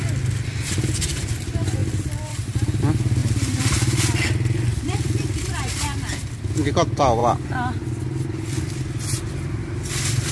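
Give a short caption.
Steady low rumble of motor-vehicle engines from the street, with short bursts of people talking over it.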